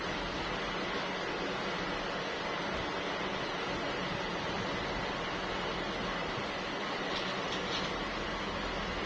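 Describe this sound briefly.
Steady, unchanging machine noise, a constant rushing sound with a faint high whine running through it.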